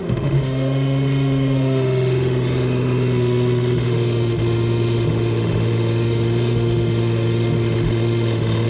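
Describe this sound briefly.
Vintage aero-engined racing car's big aircraft engine blipped through several short, rising revs.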